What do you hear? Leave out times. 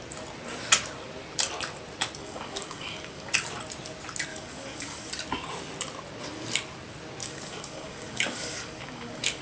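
A person eating rice and curry with the hand: wet chewing and lip smacks heard as scattered short, sharp clicks, a few of them louder, over a faint background.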